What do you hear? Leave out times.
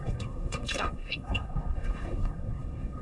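Light, scattered clicks and taps of chopsticks and a metal fork against plastic takeaway containers while eating.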